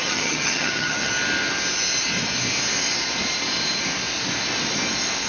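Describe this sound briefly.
Multi-blade circular rip saw machines running steadily as pine logs are fed through them.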